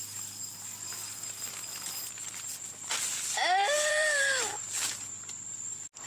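Nylon tent fabric rustling as the door flap is handled, with a child's short voiced cry about three and a half seconds in, rising and then falling in pitch.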